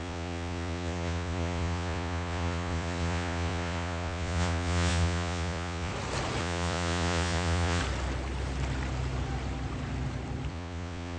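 Floodwater washing and splashing as a Jeep Wrangler wades through it, over a low steady engine rumble, with wind on the microphone. The rushing swells from about four and a half to eight seconds in.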